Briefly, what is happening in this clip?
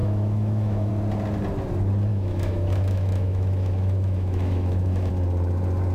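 Humber Pig's Rolls-Royce B60 straight-six petrol engine running on a test run. Its speed changes a few times.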